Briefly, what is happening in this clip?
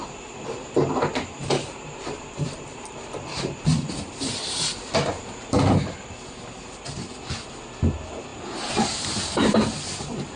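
Parts of a boxing punching-ball set being taken out of a cardboard box: irregular knocks and thumps of hard plastic pieces against the box, with a few short stretches of rustling packing.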